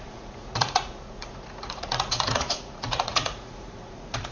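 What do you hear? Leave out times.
Computer keyboard typing: faint runs of keystrokes in several bursts, with short pauses between them.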